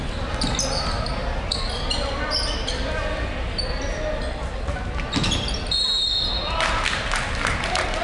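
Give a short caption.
Basketball being dribbled on a hardwood gym floor, with many thudding bounces over the steady chatter and calls of spectators in the large, echoing gym.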